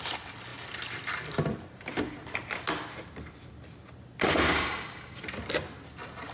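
Milk pouring from a plastic jug into a cereal bowl, then light handling clicks as the jug is capped. About four and a half seconds in comes a single sharp knock, the loudest sound, that dies away over about a second.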